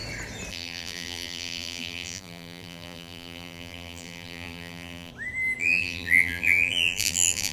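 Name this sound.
blackbird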